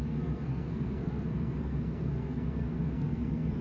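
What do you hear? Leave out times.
Steady low rumble of road and engine noise inside a moving car's cabin.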